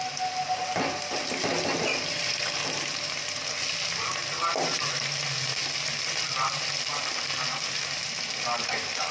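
Sliced onions sizzling in hot oil in a metal kadai, stirred with a steel spatula that scrapes and clicks against the pan, with one sharp knock about four and a half seconds in.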